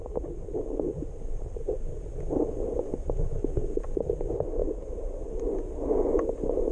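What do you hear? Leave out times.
Water sloshing and splashing around a camera held at the sea surface.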